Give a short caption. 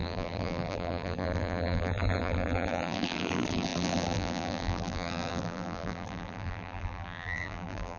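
Arrma Big Rock 3S RC monster truck driving over gravel.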